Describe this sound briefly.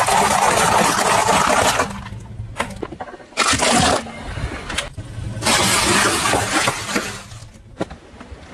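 A car tyre rolling over and crushing dry penne pasta.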